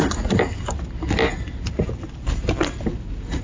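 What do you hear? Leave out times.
Scattered small clicks, taps and rustles of a two-stroke dirt bike's carburetor and its rubber fuel and vent hoses being handled and worked onto the engine's intake boot.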